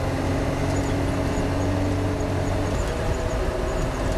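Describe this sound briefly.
Vehicle engine running while driving, its pitch drifting up and down with engine speed over a steady low rumble, with occasional light clicks and knocks.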